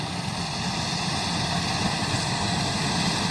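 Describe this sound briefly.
Kubota DC-93 rice combine harvester running and cutting standing rice: its diesel engine and threshing machinery make a steady mechanical noise.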